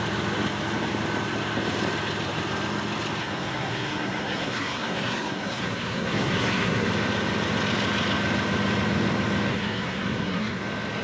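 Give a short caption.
Diesel-electric freight locomotives approaching under power.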